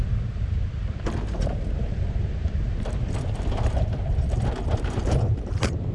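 Wind rumbling on the microphone as a bicycle rolls over a rough sand-and-dirt track, with the wire handlebar basket and camera mount rattling and clacking over the bumps, thickest from about three seconds in. A sharper knock near the end comes as the basket-mounted camera works loose and tips down.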